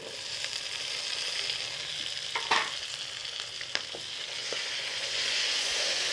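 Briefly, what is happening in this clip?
Onions and masala sizzling as they fry in hot oil in a steel pan.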